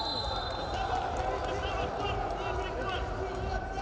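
Arena hall sound at a wrestling tournament: steady crowd chatter and calls from around the mats, with a brief high steady tone in the first second.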